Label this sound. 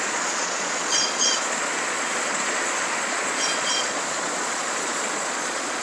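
river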